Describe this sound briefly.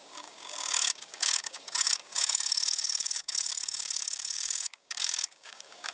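Hacksaw cutting through aluminum trim.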